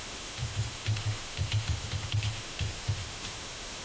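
Typing on a computer keyboard: a quick run of key clicks, then a pause and a single sharper keystroke about four seconds in.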